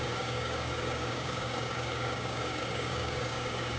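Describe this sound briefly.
Super 8 film projector running: a steady mechanical hum with several fixed tones and an even, unchanging level throughout.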